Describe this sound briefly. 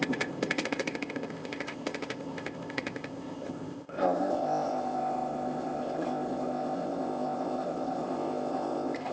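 Snips cutting through a rubber shoe sole, a quick run of short cuts.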